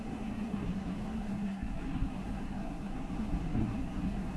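A steady low hum made of several even, unchanging tones, with a faint hiss over it.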